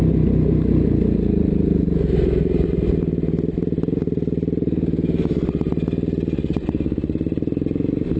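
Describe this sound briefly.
250 cc motocross bike engine heard from on board, revving up and down through the gears while riding a rough dirt track, with short rattles and knocks from the bike over the bumps.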